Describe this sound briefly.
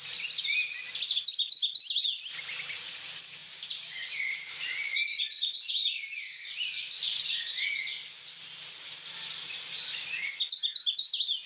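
Birds chirping and singing, several overlapping songs of short high chirps.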